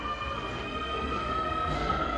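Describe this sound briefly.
Subway train pulling out of an underground station.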